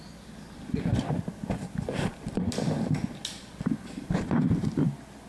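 The tail of a Gamo Whisper X break-barrel air rifle shot dies away at the start. Then, from about half a second in, comes a run of clicks and clunks as the barrel is broken open to cock the rifle, with one sharp click near the middle.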